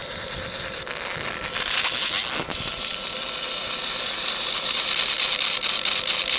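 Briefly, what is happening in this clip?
50W fiber laser marking machine cutting through a thin metal sheet: a loud, high-pitched, steady crackling buzz as the pulsed beam ablates the metal.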